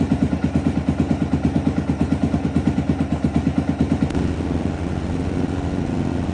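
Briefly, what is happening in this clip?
Yamaha motorcycle engine idling steadily on its stand during an automatic warm-up.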